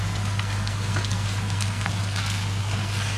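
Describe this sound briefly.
Potato wedges in tomato sauce sizzling and bubbling in a frying pan while a wooden spoon stirs them.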